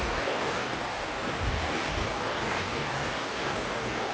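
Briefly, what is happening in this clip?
Sea surf breaking and washing over shoreline rocks: a steady rush of waves.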